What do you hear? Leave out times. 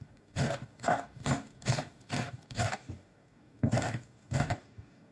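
Chef's knife chopping red chili peppers on a wooden cutting board.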